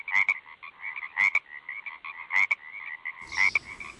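Frog calls: a run of short, rapid chirps with a louder clicking call about once a second. Near the end, room noise joins in underneath.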